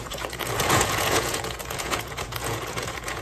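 Clear plastic bag of dry cereal being handled and shaken: the plastic crinkles while the hard cereal pieces rattle and clatter inside.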